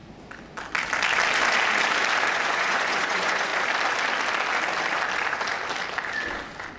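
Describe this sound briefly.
Audience applauding: a few scattered claps.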